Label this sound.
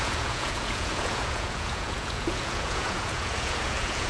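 waves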